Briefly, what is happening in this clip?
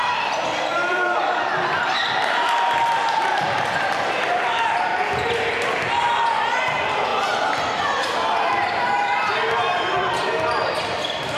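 Basketball dribbled and bouncing on a hardwood gym floor in a large echoing hall, under steady indistinct voices of players and spectators.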